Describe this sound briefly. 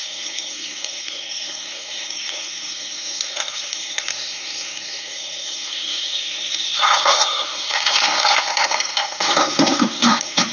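Night insects chirping steadily.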